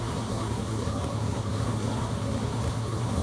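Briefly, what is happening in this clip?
Steady low machine hum like an engine idling, with a few light clicks and knocks from handling the equipment.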